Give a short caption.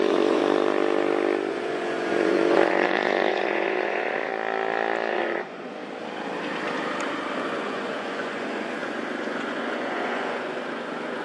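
Motor vehicle traffic passing on a road: a steady traffic hum.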